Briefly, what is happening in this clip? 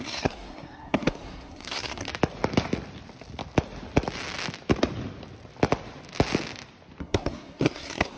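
Aerial fireworks going off in rapid, continuous succession: bangs, pops and crackling one after another.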